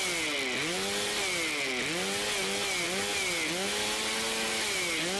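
Two-stroke chainsaw running, its revs climbing and dropping back several times in a row. The owner blames a stretched throttle cable for the saw not holding a steady idle.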